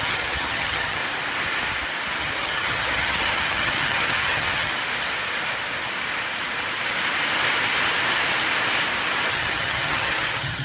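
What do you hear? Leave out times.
Heavy downpour of rain on a street and rooftops, a steady hiss that swells louder a few times as gusty wind drives it.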